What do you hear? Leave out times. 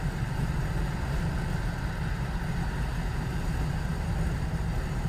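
Steady low road and engine rumble inside a car's cabin at freeway speed.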